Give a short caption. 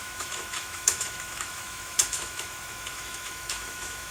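Typing on a computer keyboard: irregular keystroke clicks in quick runs with short pauses, over a steady faint high hum.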